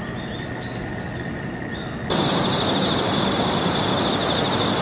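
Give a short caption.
Small birds chirping in short, repeated rising-and-falling calls.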